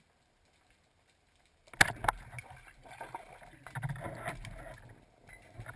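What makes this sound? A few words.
speargun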